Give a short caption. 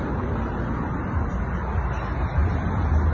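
Steady road traffic noise with a deep, uneven rumble.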